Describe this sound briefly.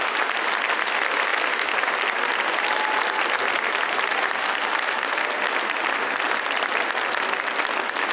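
A large concert audience applauding steadily, with no let-up.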